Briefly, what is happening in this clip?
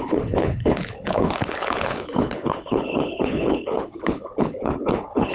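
Close-up crunching and chewing of dry clay chunks.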